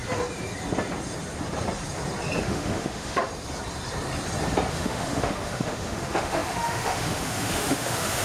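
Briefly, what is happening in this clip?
Heritage train carriage running along the rails.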